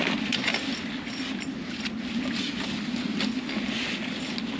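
Nylon backpack and hammock fabric rustling as the bag is handled and hung, with a sharp click about half a second in and lighter clicks and scrapes after it. A steady low hum runs underneath.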